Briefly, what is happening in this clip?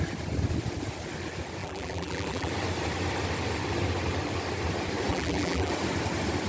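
Rain falling steadily with wind from a passing tropical storm, a low rumble of wind under the hiss of the rain.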